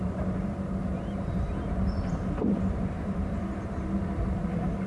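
Steady low rumble with a steady hum, a single knock about two and a half seconds in, and a few faint, short, high chirps.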